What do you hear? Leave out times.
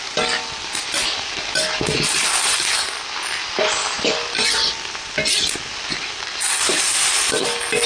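Sliced banana heart frying in a pan of sautéed chili sambal, sizzling in loud surges as it is stirred and turned.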